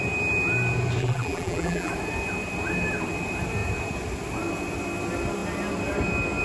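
Steady machine noise from a JUITA JT-1512B CNC template cutting machine, with a thin constant high tone over it. Several short whines rise, hold and fall between about a half and four seconds in.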